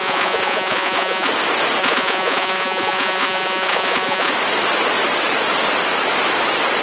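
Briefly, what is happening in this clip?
Steady, even rushing roar of a long double-stack intermodal freight train rolling across a steel trestle bridge, with no clatter, horn or engine note standing out.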